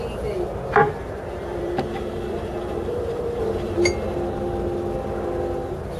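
Paintbrush tapping a tall glass of water: one sharp clink about a second in and fainter ones near two and four seconds, each followed by a faint ringing of the glass.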